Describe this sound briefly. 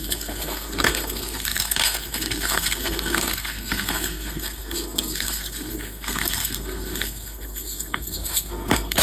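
Pasted gym chalk blocks being snapped and crushed by hand: crunchy cracks at irregular intervals over a steady powdery crumbling rustle.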